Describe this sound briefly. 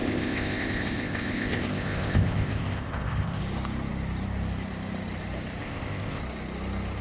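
A vehicle engine running with a low, steady hum.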